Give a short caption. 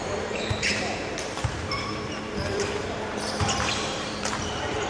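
Court shoes thudding and squeaking on a sports-hall floor as a badminton player runs a footwork drill, the steps echoing in the hall. A steady low hum runs underneath.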